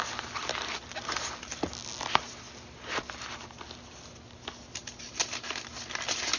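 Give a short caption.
Intermittent bursts of rustling and crinkling from something being handled, with scattered soft clicks and knocks in between.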